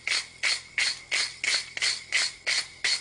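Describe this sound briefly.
Hand wire brush scrubbing scale off a red-hot forge-welded twisted bar on the anvil face.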